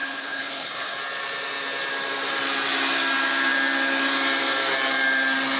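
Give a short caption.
Radio-controlled scale MD 500 helicopter's motor and rotors: a steady whine with a pitched buzz that grows louder as it hovers in close.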